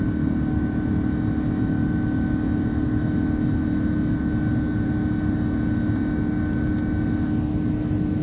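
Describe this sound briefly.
Jet airliner's turbofan engines running steadily, heard inside the passenger cabin during the climb out after take-off: a constant low rumble with a steady hum and a fainter high whine.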